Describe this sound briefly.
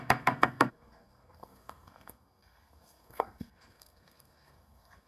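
Chef's knife chopping pickles on a wooden end-grain cutting board. It starts with a few separate cuts.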